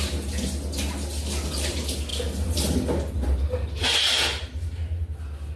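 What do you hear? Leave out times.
Water splashing and running in a kitchen sink while dishes are rinsed and handled, with scattered clinks of crockery.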